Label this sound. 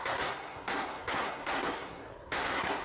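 firecrackers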